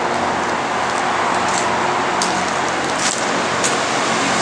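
Steady hum and hiss of machinery running, with about six brief dry crackles scattered through it, footsteps crunching on fallen dry leaves.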